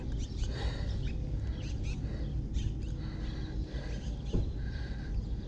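Small birds chirping in short, scattered calls over a steady, uneven low rumble of wind on the microphone.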